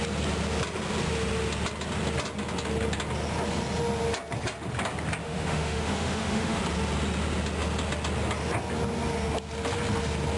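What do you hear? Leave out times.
Volvo EC210B excavator's diesel engine running steadily while the boom and bucket work, with a steady tone held above the engine's low note.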